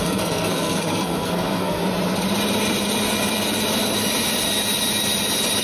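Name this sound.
bandsaw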